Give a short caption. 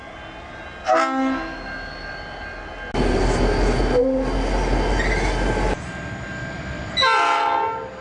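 Diesel locomotive horns, among them Pacific National 81 class 8148's, sounding a string of long and short blasts. Between the blasts comes the loud rumble and wheel noise of passing locomotives and wagons, which starts and stops abruptly from clip to clip.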